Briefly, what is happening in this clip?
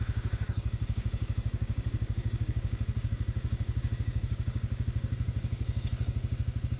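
ATV engine idling steadily, with an even low pulsing that does not rise or fall in speed.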